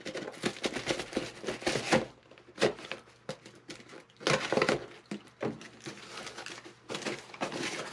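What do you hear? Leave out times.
Pocket knife slitting the packing tape on a cardboard box, with irregular scraping, tearing and rustling of tape and cardboard.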